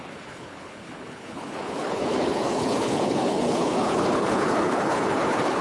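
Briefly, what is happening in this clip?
Rough sea surf.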